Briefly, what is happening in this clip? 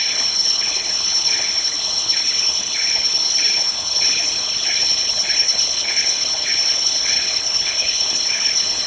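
Tropical forest insect chorus.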